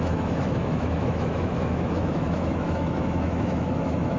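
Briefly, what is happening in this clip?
Standard TSC-513 combine harvester running under load while it cuts and threshes rice.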